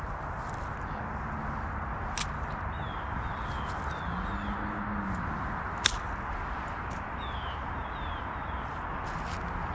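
Steady wind noise on a head-mounted camera's microphone as the wearer walks over grass, with footsteps and a few sharp clicks. Faint short bird calls sound a few times.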